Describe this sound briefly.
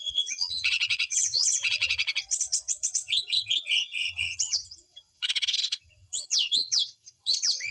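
Compilation of sharp, harsh songbird calls spliced together: a fast trill.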